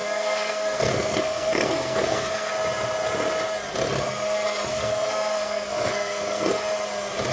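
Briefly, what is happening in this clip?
Electric hand mixer beating chocolate chip cookie dough in a plastic bowl. It switches on and rises in pitch to a steady hum.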